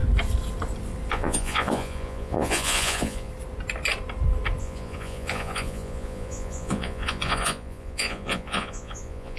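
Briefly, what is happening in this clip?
Scattered metallic clicks and clinks of a box spanner working the rear drive-chain adjuster bolt on a motorcycle swingarm while the chain tension is being set, coming in short clusters, with a faint steady hum underneath.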